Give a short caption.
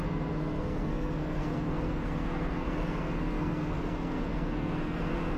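Bus engine running at speed with road rumble.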